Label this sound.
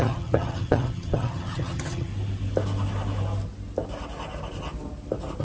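drawing on paper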